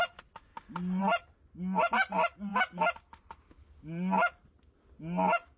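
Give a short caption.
Canada goose honks and clucks.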